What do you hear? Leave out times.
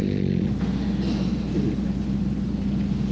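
A pause in speech.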